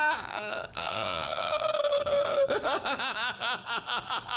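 A man laughing in rapid fits of about four pulses a second. Near the middle the laugh turns into one long strained note that sinks slightly in pitch, then the quick laughing starts again.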